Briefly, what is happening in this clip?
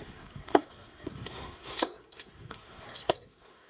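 Hammer blows driving wooden stakes into a dam bank.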